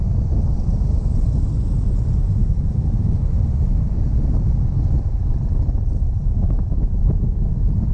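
Heavy wind buffeting on the microphone of a camera riding on a moving motorcycle, a loud steady low rumble. A few light knocks come through near the end.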